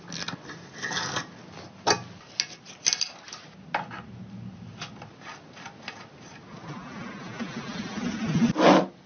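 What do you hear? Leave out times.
Hand tools clinking and scraping against metal parts.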